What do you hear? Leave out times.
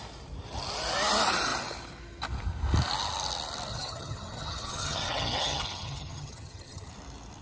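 Radio-controlled model snowmobile running over a thin layer of snow on grass and paving: its motor and track whir and scrape, rising and falling several times as it drives toward and away from the microphone.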